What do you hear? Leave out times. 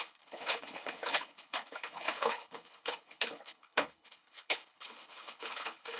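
Clear plastic packaging bag crinkling and rustling as it is handled, in dense irregular crackles, over a faint steady hum.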